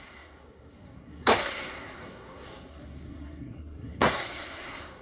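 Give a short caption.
Consumer aerial firework cake firing in sequence.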